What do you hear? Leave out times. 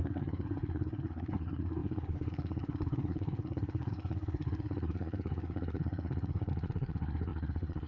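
ATV engine running under load while riding over sand.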